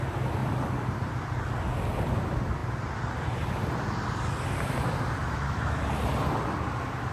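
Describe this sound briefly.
Road traffic: cars driving past on the road, with a steady low engine drone running under the tyre and road noise through most of the stretch.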